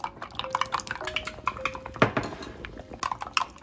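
Eggs being beaten in a glass measuring cup: rapid, irregular clinks of a utensil striking the glass.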